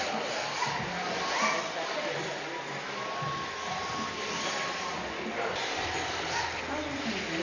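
Whir of small electric RC drift cars' motors and the hiss of their hard tyres sliding on the track surface, swelling briefly now and then, with indistinct voices behind.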